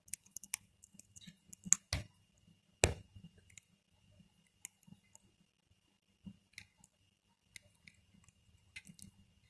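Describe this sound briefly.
Young Alexandrine parakeet eating puffed rice from a bowl: faint, scattered clicks and crunches of its beak on the food and the bowl.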